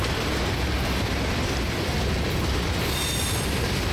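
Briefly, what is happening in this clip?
Freight train of covered hopper cars rolling past, its steel wheels giving a steady heavy rumble and clatter on the rail. High-pitched wheel squeals ring out several times.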